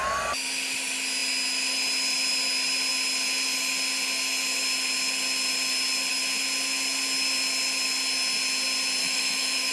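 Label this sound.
heat gun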